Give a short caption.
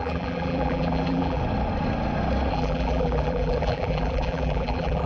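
Homemade go-kart's small engine running steadily as the kart is driven, heard close up from the frame.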